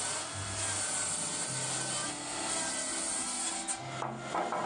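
Table saw ripping a long wooden board, with a continuous hiss of the blade cutting through the wood. A few sharp knocks come about four seconds in as the board is handled.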